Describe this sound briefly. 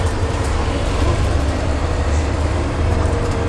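Steady low rumble of a city bus running, heard from inside the passenger cabin, with a faint steady hum and a few light ticks.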